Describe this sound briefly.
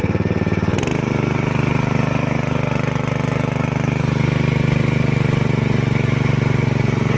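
Small petrol generator engine running steadily.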